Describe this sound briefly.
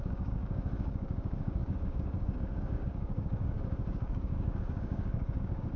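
Motorcycle engines idling together in a steady low rumble.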